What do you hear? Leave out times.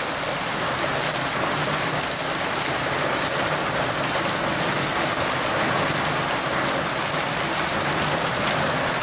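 Steady rain falling on wet concrete paving and a street, an even hiss of drops.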